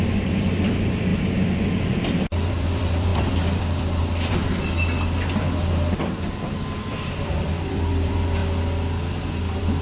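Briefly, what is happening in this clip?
Scale RC hydraulic excavator's pump running with a steady low hum that shifts in level as the boom and bucket are worked. Now and then the steel bucket knocks and scrapes in the soil.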